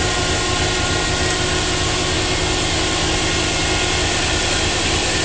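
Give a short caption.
WDP4 locomotive's 16-cylinder EMD 710 two-stroke diesel running at low idle with the locomotive standing, heard from inside the cab.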